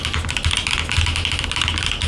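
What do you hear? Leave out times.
Continuous fast typing on a Musashi TKL custom mechanical keyboard with Tribosys 3204-lubed Vertex V1 switches in an aluminium plate: a dense run of keystrokes, broken by a few short pauses.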